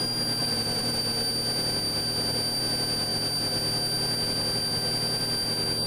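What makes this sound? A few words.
aircraft engine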